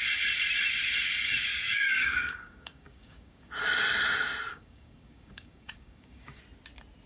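A person sighing: a long breathy exhale, then a shorter one about three and a half seconds in. A few faint clicks of small metal knife parts being handled fall in between and after.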